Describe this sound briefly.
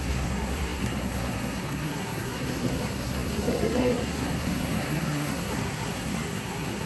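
Steady outdoor background noise with a low hum underneath.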